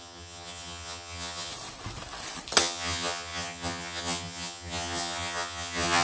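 Plastic courier mailer bag crinkling and rustling as it is cut open and the bubble-wrapped parcel inside is pulled out, with irregular sharp crackles, the loudest about two and a half seconds in.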